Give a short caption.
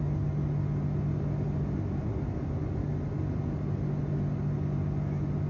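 Boeing 777-200ER's Rolls-Royce Trent 892 turbofans at takeoff thrust, heard inside the cabin over the wing: a loud, steady engine drone with a strong low hum as the airliner lifts off and climbs out.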